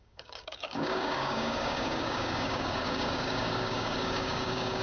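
Wheel Horse A90 garden tractor's engine being cranked over by its starter for a compression test, turning over steadily for about four and a half seconds without firing. It starts about half a second in.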